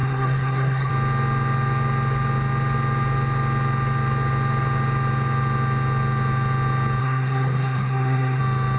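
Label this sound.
aircraft engine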